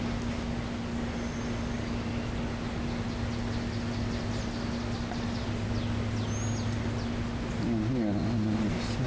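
Air compressor running with a steady low hum, with a few faint bird chirps over it.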